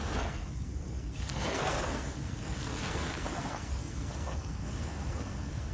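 Wind buffeting the microphone with a low rumble, over the hiss of harbour water lapping at the shore. A louder rush of noise comes about one and a half seconds in.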